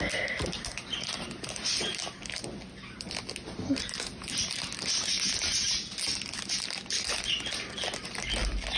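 Hockey card pack wrapper crinkling and tearing as it is pulled open by hand: a run of small sharp crackles that gets busier about halfway through.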